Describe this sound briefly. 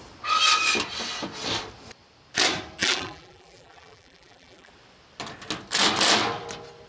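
Solar panels and ground-mount hardware being handled and fastened: a series of irregular knocks and clanks, some with a short metallic ring, separated by brief pauses.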